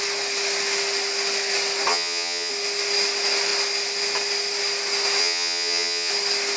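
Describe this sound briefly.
Numatic George wet-and-dry vacuum cleaner running with a steady motor whine over its suction rush while vacuuming carpet.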